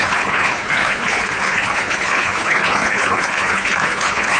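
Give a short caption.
Audience applauding steadily, many hands clapping at once, with a faint steady low hum underneath.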